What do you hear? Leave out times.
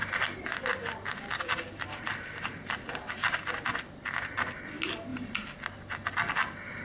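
Felting needle stabbing repeatedly through wool roving into a foam pad.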